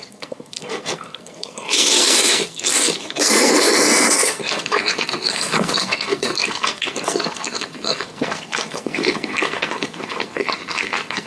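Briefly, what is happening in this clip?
Close-up eating of noodles.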